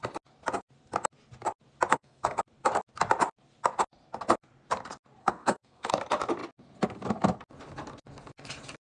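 Eggs set one after another into a clear plastic egg tray, each landing with a sharp click on the plastic, about two clicks a second, some in quick pairs.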